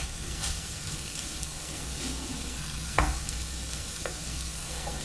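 A wooden spatula stirring and scraping frying scrambled egg and cabbage in a nonstick pan over a faint, steady sizzle. A few light knocks come through, the loudest about three seconds in.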